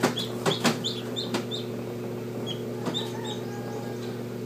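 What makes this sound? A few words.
chick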